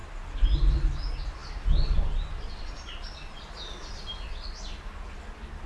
Rue Léon Metz, Esch-sur-Alzette, Luxemburg - cars hitting manhole percussion
cars at the nearby junction hit a manhole cover, which can be heard in a tube, 50m away under this bridge
(Sony PCM D50, Primo EM272)